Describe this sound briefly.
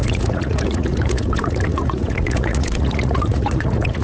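Cauldron of liquid bubbling steadily over a low rumble, mixed with the scattered crackle of a wood fire.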